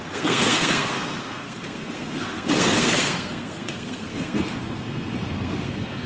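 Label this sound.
freight train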